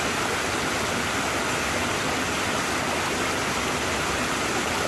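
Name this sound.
stream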